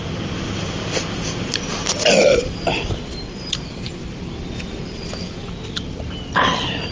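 A man belching loudly about one and a half seconds in, with a second, shorter throat sound near the end and a few light clicks in between.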